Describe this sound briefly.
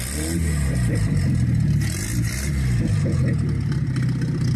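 Datsun 620 pickup's four-cylinder engine, freshly revived on a new aftermarket carburetor, revved by hand at the throttle several times, its pitch rising and falling.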